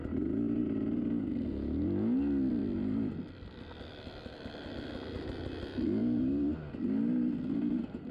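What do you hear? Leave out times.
Two-stroke dirt bike engine on the throttle, its pitch rising and falling over and over as the rider works it up and down over rocky trail.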